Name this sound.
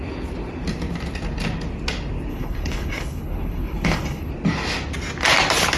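gum packet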